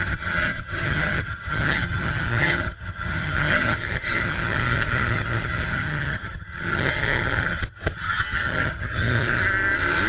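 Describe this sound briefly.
250cc four-stroke motocross bike engine, heard from the rider's helmet, revving hard and backing off again and again as it is ridden around a dirt track, with a few brief throttle chops.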